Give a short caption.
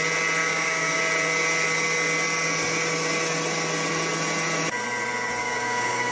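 Electric stand mixer motor running at speed with a steady whine, its beater working butter-and-egg cookie dough in a stainless steel bowl.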